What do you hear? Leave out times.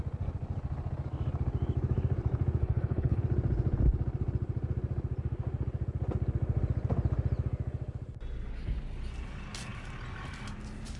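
Sport motorcycle engine running with a rapid, even pulse as the bike rides off.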